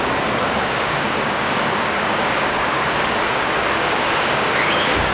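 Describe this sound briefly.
Wind rustling the leaves of a tree: a steady, even hiss of moving foliage.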